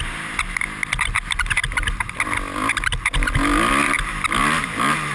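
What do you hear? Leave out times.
2013 Honda CRF250R's single-cylinder four-stroke engine revving up and falling back again and again as it is ridden hard, with wind rushing over a helmet camera. The helmet visor squeaks over the bumps.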